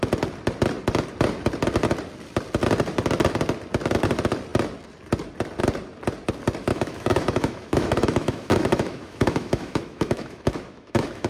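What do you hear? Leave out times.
Aerial fireworks display by La Rosa International Fireworks.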